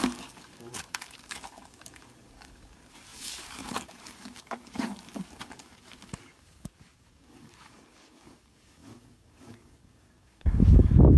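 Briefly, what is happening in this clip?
Plastic trash bag crinkling and rustling as trash is handled and stuffed into it, with scattered clicks and knocks.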